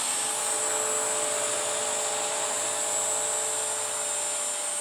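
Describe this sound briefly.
Walkera V450D03 electric RC helicopter in flight: the high whine of its motor and the steady hum of its rotor blades, swelling and fading as it moves about.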